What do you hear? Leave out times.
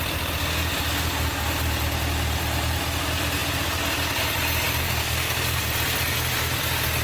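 Suzuki Bandit 1200's air/oil-cooled inline four-cylinder engine idling steadily.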